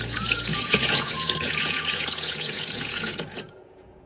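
Hand-cranked rotary egg beater whisking milk, egg and melted butter in a plastic bowl: a steady liquid churning and splashing that stops about three and a half seconds in.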